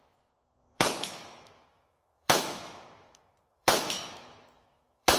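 Four shots from a 3D-printed pistol, fired at a slow, even pace about a second and a half apart, each trailing off briefly.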